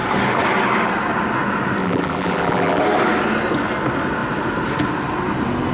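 Car driving on a city street: steady engine and road noise heard from inside the car, swelling a little as traffic passes.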